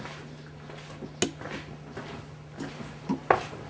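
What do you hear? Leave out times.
A few faint, irregular clicks and taps over a low steady hum, the handling and footstep noise of a handheld camera being carried while someone walks indoors.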